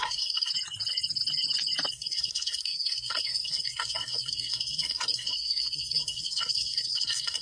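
A loud bleating animal call right at the start, then a steady high, pulsing chirring of insects, with a few sharp clicks scattered through.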